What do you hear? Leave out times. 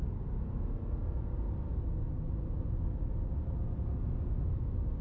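Ram 1500 EcoDiesel's 3.0-litre turbodiesel V6, heard from inside the cab, accelerating hard: its pitch rises and drops as it climbs through the gears.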